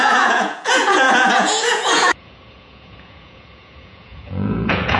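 Children laughing excitedly. It cuts off abruptly a little over two seconds in, and after a quiet stretch laughing voices start again near the end.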